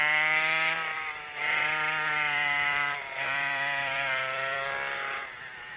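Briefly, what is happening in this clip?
Twin McCulloch 5.3 cubic-inch two-stroke converted chainsaw engines driving a vintage rear-engine race kart at speed, the pitch climbing as they wind up and dropping each time the throttle comes off for a corner.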